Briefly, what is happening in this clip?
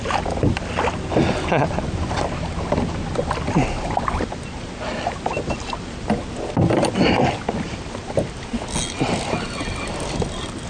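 Water lapping and slapping against a fishing kayak's hull as a hooked shark tows it around, with wind on the microphone. A few sharp knocks stand out.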